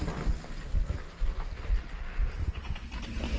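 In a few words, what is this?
voice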